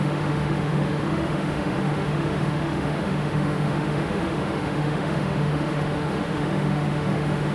ferry, arrival, funnel at car deck
recorded on night ferry trelleborg - travemuende, august 10 to 11, 2008.